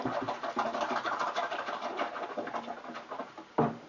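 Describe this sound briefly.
Dishes being washed by hand at a kitchen sink.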